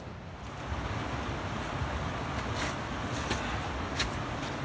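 Steady rush of river water, coming up about a second in, with a few sharp scuffs and clicks of shoes on rock as a hiker climbs over boulders.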